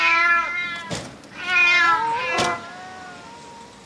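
Drawn-out cat yowls and meows, three cries that rise and fall in pitch, broken by two sharp knocks; the cries stop about two and a half seconds in.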